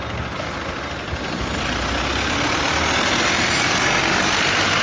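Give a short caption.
A bus driving past.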